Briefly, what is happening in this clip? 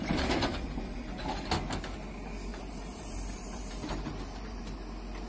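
Diesel engine of a JCB crawler excavator running steadily while its bucket digs into soil, with occasional sharp knocks and clanks from the bucket and arm.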